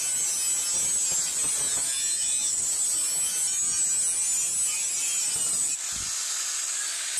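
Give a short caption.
Electric angle grinder with an abrasive sanding disc grinding a steel knife blade, a steady high whine over the rasp of the disc on metal.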